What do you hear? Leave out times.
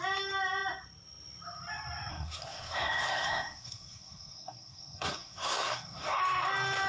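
Chickens clucking and crowing in a series of short pitched calls, with a few sharp knocks of a blade chopping into a banana plant's trunk.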